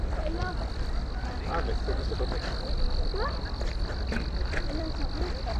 Montreal: Mount Royal (walk to Colline de la Croix) - Mount Royal (walk to Colline de la Croix)
equipment used: Homemade binaural headphones + Sony minidisc recorder
A short walk up to Colline de la Croix, along a path adjacent to a transmitter tower to the summit near the cross